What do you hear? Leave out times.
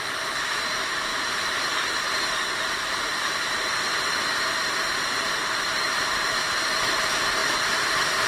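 Piaggio Beverly 500 scooter running at road speed: a steady engine and drive drone mixed with wind rush over the onboard camera. It grows gradually louder.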